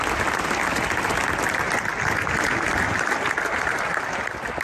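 Stadium crowd applauding, the dense applause thinning to scattered claps near the end.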